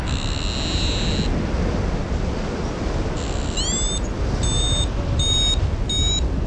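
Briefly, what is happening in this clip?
Paragliding variometer beeping over heavy wind noise on the microphone.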